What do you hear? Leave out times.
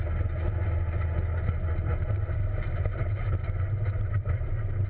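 Peugeot 207 rally car driven at speed on a dirt road, heard from inside the cabin: a loud, steady, low rumble of engine and road noise, with the engine pitch rising and falling a little.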